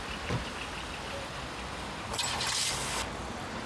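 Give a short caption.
Steady street traffic ambience.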